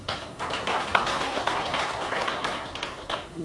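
Brief applause from a small seated audience: a few separate claps at first, then many hands clapping together, stopping about three seconds in.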